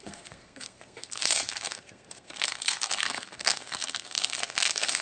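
Trading cards and their packaging rustling and crinkling as they are handled and sorted by hand, in irregular bursts that pick up about one and a half seconds in.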